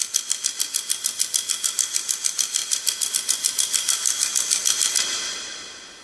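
Rapid, evenly spaced light clicking at a computer keyboard and mouse, about nine clicks a second, stopping a little after five seconds in.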